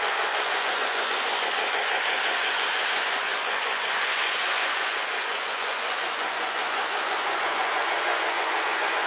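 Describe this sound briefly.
Lionel electric toy train running on its track: a steady rushing of motor and metal wheels on the rails.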